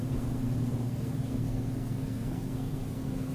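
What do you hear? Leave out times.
Electric trolling motor running with a steady low hum.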